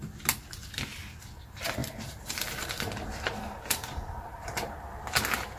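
Trading cards and the binder's clear plastic pocket pages being handled: faint scattered clicks and light plastic rustling as cards are slid into the sleeves and the pages are pressed and shifted.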